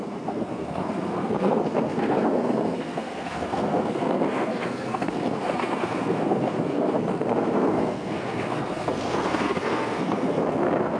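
Wind buffeting the microphone during a fast downhill ski run, a loud rushing that swells and dips, mixed with the hiss of skis sliding over groomed snow.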